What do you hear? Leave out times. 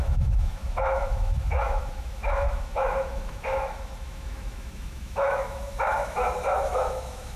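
Yakutian laika barking at a moose, the working bark of a hunting laika holding the moose at bay. The barks come in quick runs of several and singly, all at the same pitch.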